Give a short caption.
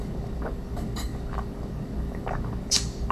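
Close-miked mouth sounds of drinking and chewing: swallowing, wet lip and tongue clicks and a few sharp clicks.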